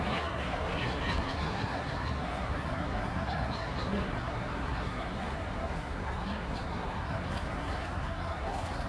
廣濟廟, Jinning Township - Birds singing
In front of a small temple, Traffic Sound, Birds singing
Zoom H2n MS+XY